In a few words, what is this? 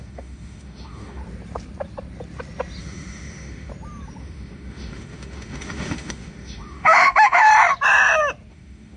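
rooster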